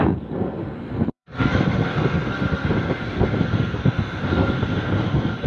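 Wind buffeting the microphone of a phone carried on a moving motorcycle, with the motorbike's engine running underneath. The sound cuts out completely for a moment about a second in, then the rumble and wind resume.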